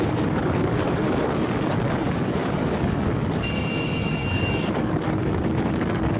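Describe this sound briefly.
Heavy wind noise on a motorcycle rider's action-camera microphone at highway speed, loud and steady.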